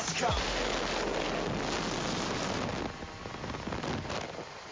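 Wind rushing over the microphone, with a small motor scooter's engine running as it rides past. The sound drops noticeably about three seconds in.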